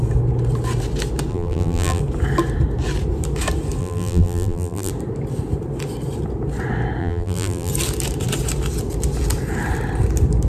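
Hands working at a small plastic thermometer and its paper: irregular light clicks, scrapes and tearing as a stuck paper piece is picked and pulled out. A low steady hum runs underneath.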